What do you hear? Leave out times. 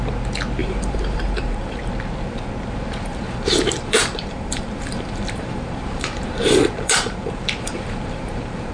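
A person chewing and eating braised oxtail close to the microphone, with scattered soft clicks and several louder wet mouth and utensil clicks.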